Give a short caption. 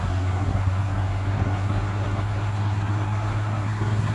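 Diesel dump truck engine running steadily.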